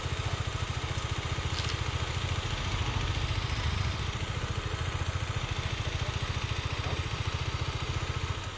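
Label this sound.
motorcycle engine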